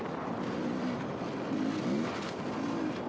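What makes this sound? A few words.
dirt bike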